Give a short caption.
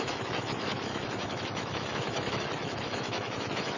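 Supercharged nitromethane-burning drag-racing engine of an AA/FA fuel altered, running at a steady idle through open individual exhaust stacks; loud and unbroken throughout.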